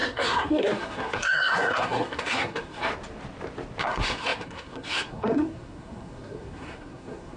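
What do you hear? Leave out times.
Scuffle on a concrete floor.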